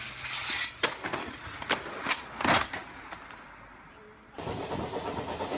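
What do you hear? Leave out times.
Skateboard clattering, with a series of sharp clacks of the board striking the ground.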